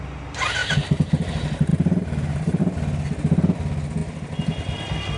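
Royal Enfield Bullet 350's single-cylinder engine running, its revs rising and falling several times as the throttle is opened from about half a second in.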